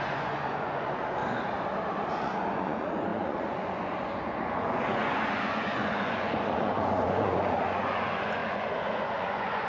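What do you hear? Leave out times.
Road traffic passing on a multi-lane road, a steady rush of tyres and engines that swells as vehicles go by, loud enough to drown out talk.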